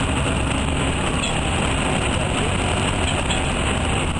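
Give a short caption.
Steady engine and road noise inside a moving NovaBUS RTS city bus, loud and even.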